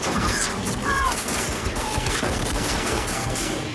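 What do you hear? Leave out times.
Film soundtrack of rapid gunfire, a dense run of shots and impacts.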